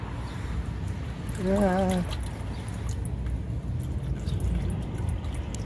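Engine oil dripping and trickling from an oil filter being unscrewed by hand into a drain pan, over a steady low rumble. A short hummed voice sound comes about one and a half seconds in.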